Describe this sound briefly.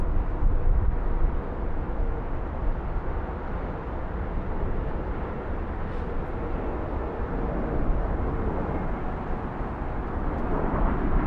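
Jet engines of a Bombardier CRJ regional airliner on final approach, a loud rushing noise with a faint steady whine that swells as it passes. There are low rumbling gusts later on.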